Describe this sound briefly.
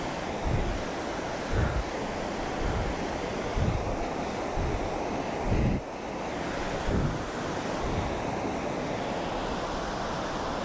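The steady, loud rush of a big waterfall close to the microphone.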